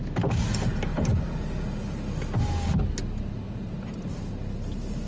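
Several short knocks and clicks, some with quick falling squeaks, over a steady low hum inside a parked car. The loudest knock comes a little over two and a half seconds in.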